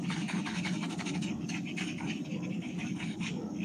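Felt-tip sketch pen scribbling on a wooden ice-cream stick: quick, faint scratchy strokes over a steady low background hum.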